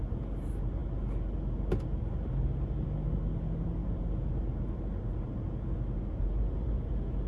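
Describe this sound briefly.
Steady low hum of a car cabin, with a few sharp clicks and taps from handling the sneakers.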